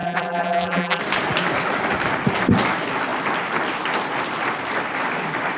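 Audience applauding steadily, with a single thump about two and a half seconds in.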